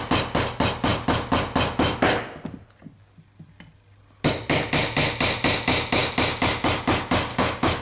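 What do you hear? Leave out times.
Hammer driving panel pins into the corner of a timber box.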